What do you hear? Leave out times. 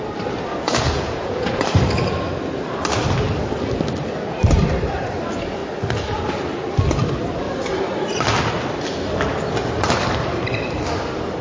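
Badminton rally.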